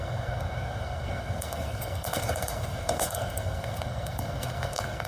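Footsteps through forest undergrowth: scattered crackles and snaps of twigs and dry leaves, the sharpest snap about halfway through, over a faint low rumble with a few faint bird chirps.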